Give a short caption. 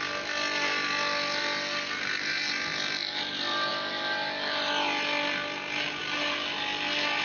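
Homemade fodder chopper (mesin cacah) running steadily with an even motor hum, shredding taro leaves and stalks as they are fed in by hand; the chopping noise rises and falls as more leaf goes through.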